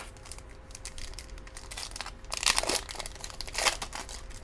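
Foil wrapper of a trading-card pack crinkling as it is pulled from the box and torn open. The crackles come in irregular bunches, loudest about two and a half and four seconds in.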